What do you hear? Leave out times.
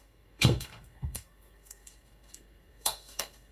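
A few sharp clicks and knocks of small objects being handled and set down.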